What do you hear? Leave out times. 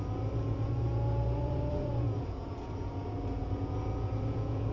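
Solaris Urbino 18 IV articulated bus with a DAF diesel engine and Voith DIWA 6 automatic gearbox, heard from inside the passenger cabin: the engine runs steadily at idle.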